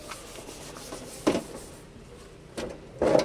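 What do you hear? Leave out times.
Metal kitchen-chimney filter parts knocking and scraping against a plastic tub as they are handled and rubbed clean in a soaking bath.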